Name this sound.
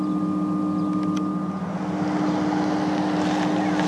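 machinery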